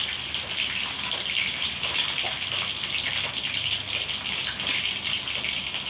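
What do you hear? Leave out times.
Tinapa (smoked fish) frying in hot oil in a wok: a steady, crackling sizzle that slowly dies down.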